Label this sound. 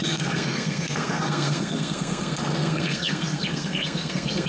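bird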